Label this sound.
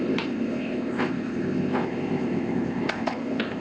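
hammer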